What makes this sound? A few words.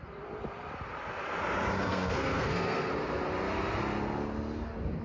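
sports car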